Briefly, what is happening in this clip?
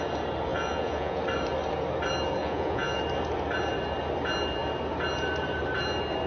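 O gauge model trains running on the layout track: a steady rumble of wheels and motors.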